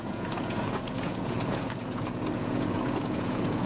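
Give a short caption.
A purse seine full of salmon hauled aboard over the rail: fish thrashing and water streaming off the net in a dense, even patter, over a steady machine hum whose pitch wavers now and then.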